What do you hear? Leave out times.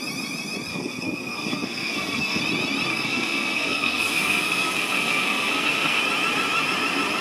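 Thameslink Class 700 electric train moving along the platform. Its traction motors give a steady whine of several tones over wheel-on-rail noise.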